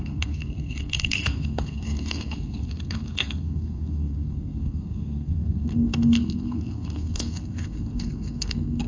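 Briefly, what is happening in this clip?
Small wet plastic blind-bag wrappers crinkling and tearing as fingernails pick them open, with scattered clicks of little plastic toy pieces being handled.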